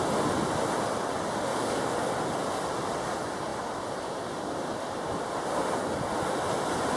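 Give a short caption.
Sea waves washing, with wind buffeting the microphone.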